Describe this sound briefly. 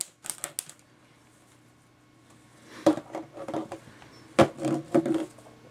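Empty plastic water bottles clattering and crackling as a ferret noses and shoves them around, a run of irregular clicks and knocks with two busier spells.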